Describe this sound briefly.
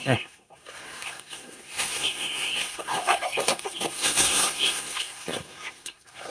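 Chickens clucking in a run of short repeated calls, with bursts of rustling from leaves and a plastic bag as limes are picked.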